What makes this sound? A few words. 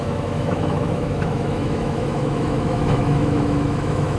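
backhoe loader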